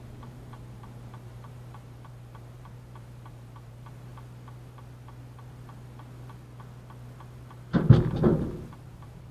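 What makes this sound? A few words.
ticking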